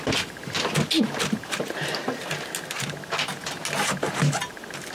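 A knife cutting through a baked pie crust: irregular crisp crackles and scrapes as the blade breaks the crust.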